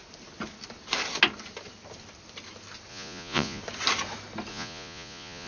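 Lathe spindle turned by hand with a mandrel handle while a 6 mm split die cuts a thread: a handful of irregular clicks and short scraping sounds from the die and handle, over a faint low hum.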